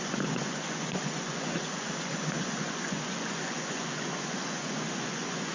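Steady hiss of running water from the aquarium's tanks and their equipment, with a few light clicks in the first second or so.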